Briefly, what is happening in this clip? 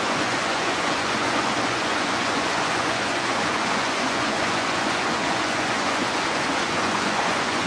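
Small forest stream splashing down a short cascade over rocks, a steady, even rush of water.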